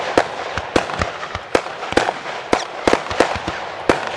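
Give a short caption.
Class C (1.4G) consumer fireworks going off in rapid succession: many sharp reports of shots launching and bursting over a constant crackle.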